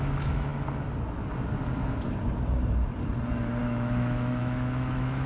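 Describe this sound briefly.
Mazda RX-8's naturally aspirated 13B rotary engine and exhaust running at mid revs.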